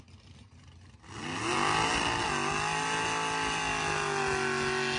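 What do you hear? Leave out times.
Car engine held at high revs.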